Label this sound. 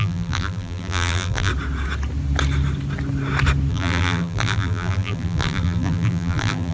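motor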